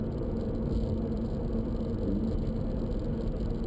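Subaru BRZ's 2-litre boxer engine running steadily while the car drives along a street, heard from a camera mounted outside the car, with a low rumble of road and wind noise.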